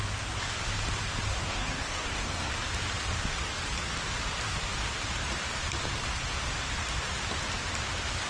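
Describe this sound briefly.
Steady summer rain falling on tall grass and wildflowers: an even hiss, with occasional sharp ticks scattered through it.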